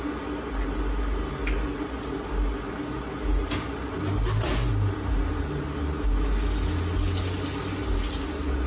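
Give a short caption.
Kitchen sounds over a steady low hum.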